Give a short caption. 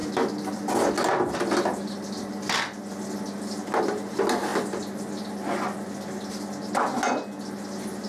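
Carrot grated by hand on the metal grating plate of a plastic box grater.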